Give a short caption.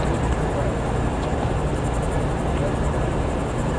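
Steady outdoor ambience: a high-pitched insect chorus pulsing rapidly and evenly over a continuous low rumble.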